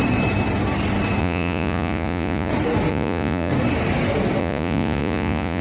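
Steady low rumble of room ambience in a large indoor shopping-centre hall, even in level with no distinct events.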